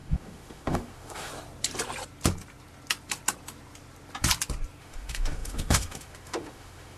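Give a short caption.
Irregular knocks, clicks and rubbing from hands handling fish, a cooler and fishing gear on a boat deck.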